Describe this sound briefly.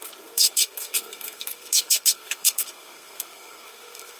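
A metal spoon clinking and scraping against an aluminium pan of stew as it is stirred.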